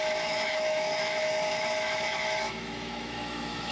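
Bench grinder running, its wire wheel brushing the commutator of an ATV starter armature to clean off carbon and arc-burn spots. About two and a half seconds in the sound drops to a quieter steady running hum.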